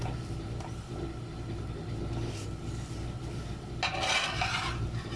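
Metal spatula scraping and tapping against a non-stick frying pan as it is worked under a cooking aloo paratha to turn it, with light clicks early on and a longer, louder scrape about three and a half seconds in. A steady low hum runs underneath.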